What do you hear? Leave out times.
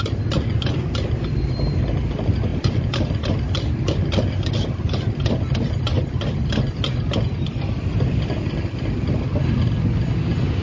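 Metal ladle and spatula scraping and clanking rapidly against a steel wok while fried rice is stir-fried, over the steady low rumble of a high-flame gas wok burner.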